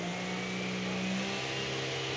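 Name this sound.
diesel truck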